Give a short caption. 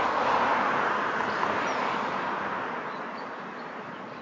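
Outdoor riverside ambience.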